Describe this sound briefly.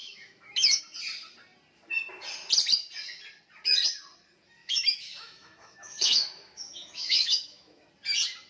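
Caged lovebird singing: quick strings of short, high chirps.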